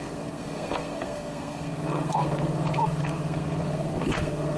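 A freshly landed blue catfish being handled aboard a boat with a lip-grip tool: scattered clicks and knocks, the loudest about four seconds in. A steady low hum starts about two seconds in.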